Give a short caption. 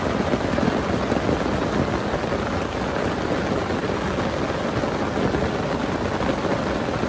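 Heavy rain falling steadily, an even hiss of drops.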